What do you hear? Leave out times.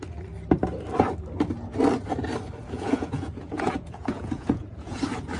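Irregular gritty scraping and rubbing as hands work the dirt-caked plastic housing of a Puxing PX 247UR radio cassette player, with scattered sharp plastic clicks and knocks, over a steady low hum.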